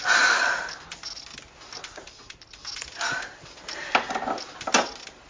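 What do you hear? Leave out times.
Soft rustling of bedding and breathy sighing.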